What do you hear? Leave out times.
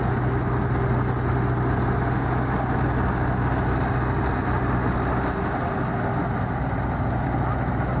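John Deere 330 combine harvester running steadily while cutting oats: a constant engine hum with the clatter of the reel and threshing works under load.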